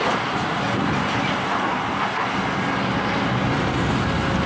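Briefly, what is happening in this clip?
Kobelco hydraulic excavator's diesel engine running as it digs wet mud.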